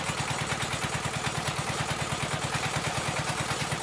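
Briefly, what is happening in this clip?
An engine driving the water-well drilling rig, running steadily with a fast, even chug and no change in speed.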